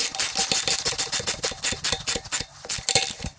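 A wrench on a fitting of the air compressor's regulator manifold while it is being tightened: a quick, regular run of light metallic clicks, several a second, with a couple of short pauses near the end.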